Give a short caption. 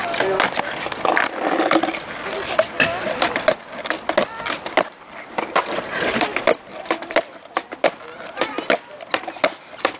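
A skateboard being ollied over and over on asphalt.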